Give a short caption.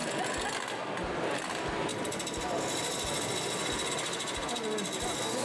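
Wood lathe spinning a large wooden bowl blank while a gouge cuts its face.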